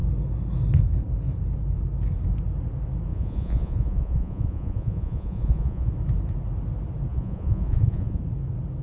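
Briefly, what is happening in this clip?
Steady low road and engine rumble inside a moving car's cabin, with a few light knocks.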